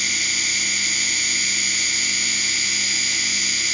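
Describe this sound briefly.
A series-wound DC motor under full PWM regenerative braking, charging a supercapacitor bank, gives a steady high-pitched whine.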